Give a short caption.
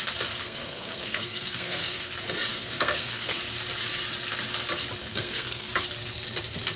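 Chopped onion sizzling in hot cooking oil in a pan, stirred with a metal ladle that clicks and scrapes against the pan now and then.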